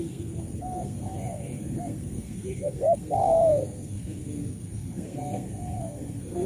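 Spotted dove cooing: a run of soft, arching coo notes, a louder, longer coo phrase about three seconds in, then more soft coos.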